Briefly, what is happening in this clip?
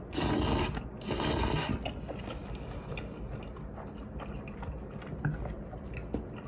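Close-miked eating sounds: a person chewing black-bean instant noodles and the cold soup's cucumber and seaweed, with crunchy bites. There are a few louder bursts.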